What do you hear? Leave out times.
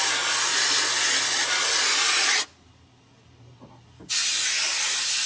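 Hand-held hose spray nozzle jetting water onto a silk screen frame in a washout sink.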